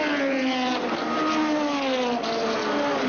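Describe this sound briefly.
Historic sports-racing cars going past at speed, their engine notes dropping in pitch as each one passes.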